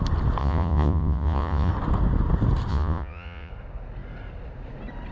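Riding a Norco Sight A3 mountain bike over a dirt track: wind buffets the microphone over tyre rumble and sharp rattles and knocks from the bike. About two-thirds of the way through it drops suddenly to quieter outdoor ambience with birds chirping.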